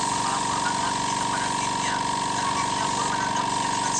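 Small motor of spray-painting equipment running steadily, a constant hum with a high whine, as a bike frame is spray-painted with clear coat.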